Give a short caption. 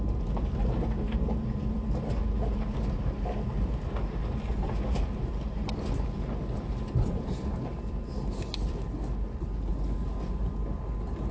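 Vehicle driving slowly over a rough dirt road: a steady low rumble of engine and road.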